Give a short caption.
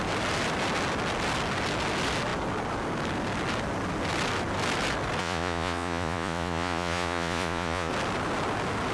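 Loud, steady wind rush buffeting the microphone on a moving motorcycle, with brief gusts, and the Bajaj Pulsar 180's single-cylinder engine running underneath.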